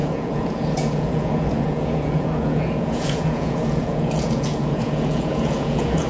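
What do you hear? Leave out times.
Close-up eating sounds: wet, squishy chewing and the crackle of a crisp fried roll being pulled apart by hand.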